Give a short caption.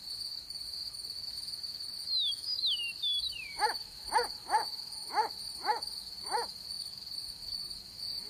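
A cricket trilling steadily at a high pitch.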